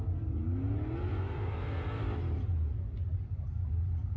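Four-wheel-drive engine revving over a steady deep engine rumble: a short rev at the start, then a longer one that climbs for about a second and a half and drops back, with a rush of noise at its peak.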